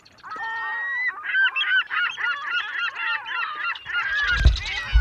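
A flock of geese honking, many calls overlapping one another. Low rumbling joins in during the last second.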